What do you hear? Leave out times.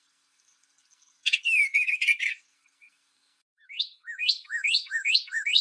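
Recorded bird songs one after another.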